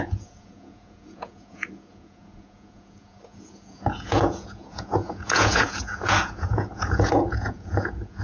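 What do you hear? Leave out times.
Small clicks, knocks and scrapes of hands handling wires and a plastic magnetic contactor, with a screwdriver working its terminal screws.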